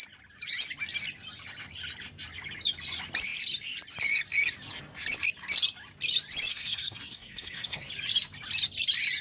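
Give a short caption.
Lovebirds (rosy-faced and Fischer's) chattering: a dense, unbroken run of rapid high-pitched chirps and squawks.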